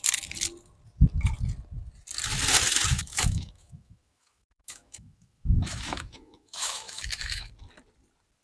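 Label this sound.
breaking cane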